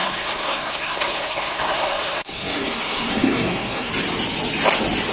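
Small aquarium-type pebbles poured and spread onto potting mix, a dense trickle of tiny clicks. The sound cuts off abruptly nearly two and a half seconds in and gives way to a steady faint hiss, with one sharp click near the end.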